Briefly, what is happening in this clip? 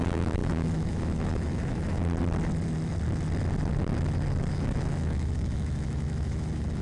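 RC plane's motor and propeller running, heard from the onboard camera.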